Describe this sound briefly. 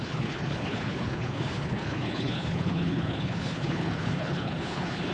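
Steady street traffic noise from passing motorbikes.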